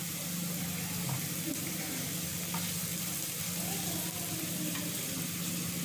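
Chopped onions sizzling in oil in a nonstick frying pan as ground cumin is stirred in with a plastic spatula, with a few light utensil taps. A steady low hum runs underneath.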